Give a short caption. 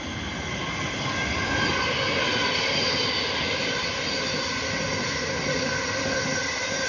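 Electric multiple-unit passenger train passing through the station at speed.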